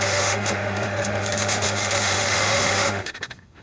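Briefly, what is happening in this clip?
Metal lathe turning down the spigot on a cast piston: the spindle's steady hum with the scraping hiss of the tool cutting the casting.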